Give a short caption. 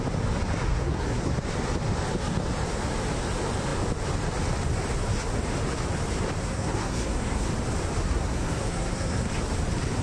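Loud, steady rushing noise like wind or surf, with faint crackles in the upper range.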